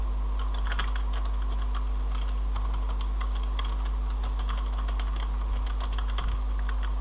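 Computer keyboard being typed on in quick runs of keystrokes, over a steady low electrical hum.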